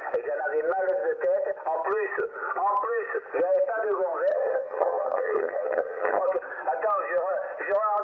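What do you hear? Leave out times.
A distant station's voice received in upper sideband on a Yaesu FT-450 transceiver tuned to CB channel 27, narrow and tinny, talking without a break and hard to make out.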